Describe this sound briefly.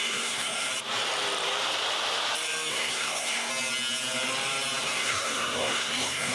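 Angle grinder with a thin cutoff wheel cutting through the steel floor of a truck bed, throwing sparks.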